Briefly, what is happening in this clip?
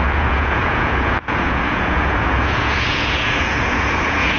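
Busy city road traffic: engines of trucks, cars and motorcycles running as they pass, a steady mix of engine rumble and tyre noise.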